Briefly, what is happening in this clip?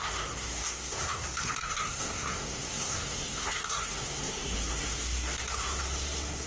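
Semi-automatic tube filling and sealing machine running.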